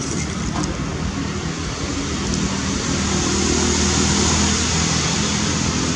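A motor vehicle's engine hum with road noise, swelling to its loudest about three and a half seconds in and then easing off, as of a vehicle passing.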